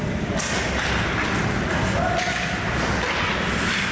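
Ice hockey play in an arena: sharp knocks of sticks and puck on the ice, one about half a second in and another near the middle, over the rink's steady background noise.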